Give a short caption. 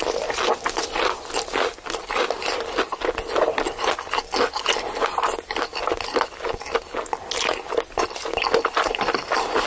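Crisp fresh vegetable stems being snapped and peeled by hand: a dense run of sharp crunchy snaps and tearing.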